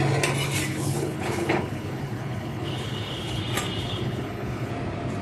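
Steel spatula scraping and clinking on a griddle and a stainless-steel steamer plate as flat ragi cakes are lifted and set down, in a few separate short clatters.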